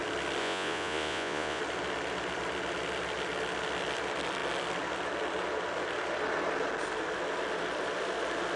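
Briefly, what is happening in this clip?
Tractor engine running steadily as the tractor drives along the road, heard from on board.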